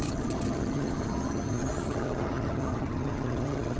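Semi truck's diesel engine running, heard from inside the cab as a steady low drone with road noise as the truck rolls slowly forward. A few short clicks come about half a second in.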